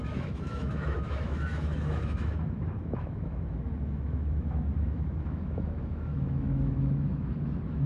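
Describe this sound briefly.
Heavy diesel earth-moving machines running at work, a wheel loader and a Cat excavator, with a steady low engine drone throughout.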